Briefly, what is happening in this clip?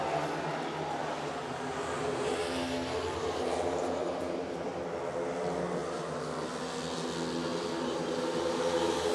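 A pack of four speedway motorcycles racing, their 500cc single-cylinder methanol engines running flat out.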